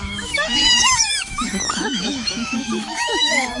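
A family group of otters calling together: many high-pitched squeaks and chirps overlapping continuously.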